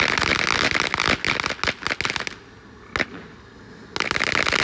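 Ground firework fountain crackling, a dense stream of rapid sharp pops. Midway it falls quiet for about a second and a half, save one pop, then crackles again.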